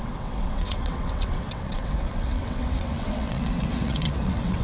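Steady low rumble of a stationary car heard from inside the cabin while it waits at traffic lights, with a scatter of faint, irregular light clicks between about a half and four and a half seconds in.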